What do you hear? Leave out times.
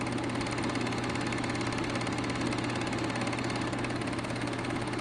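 Film projector running: a steady mechanical whirr over a low hum.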